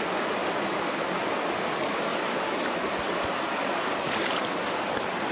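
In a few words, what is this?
creek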